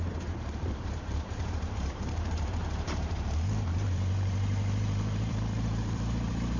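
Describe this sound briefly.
1951 Morgan Plus 4's four-cylinder engine running under way, heard from the open cockpit.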